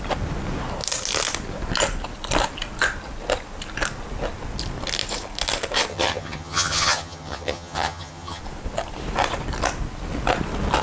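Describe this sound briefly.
A person biting and chewing crunchy food close to the microphone. Irregular crisp crunches and crackles run all through.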